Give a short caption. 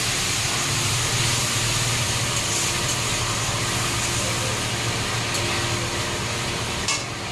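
Spices frying in hot mustard oil in an aluminium kadai: a steady sizzle, with a few sharp clinks of a metal spatula against the pan.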